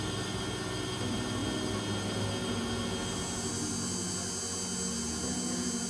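KitchenAid stand mixer running steadily, its beater churning cake batter in a glass bowl as egg is added.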